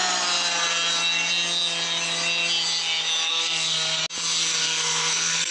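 Handheld angle grinder with a cutting disc cutting through wood-plastic composite (WPC) fluted panels: a steady high motor whine with a hissing cut. It breaks for an instant about four seconds in and stops shortly before the end.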